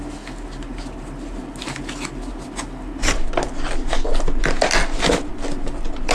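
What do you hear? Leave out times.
Crispy bites and chewing of deep-fried seaweed rolls (gimmari).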